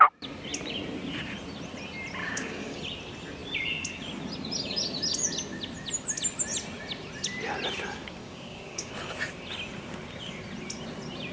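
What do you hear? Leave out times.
Turkey calls.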